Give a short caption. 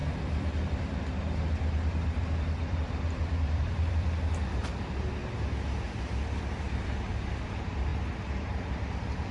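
Diesel engine of a New Flyer XD60 articulated city bus idling with a steady low hum.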